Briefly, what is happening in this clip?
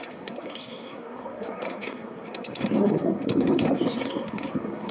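Scattered light metallic clicks and clinks of a socket and ratchet fitting the cable lug nuts onto a winch motor's terminals.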